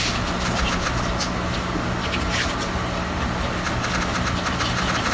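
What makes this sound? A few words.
paintbrush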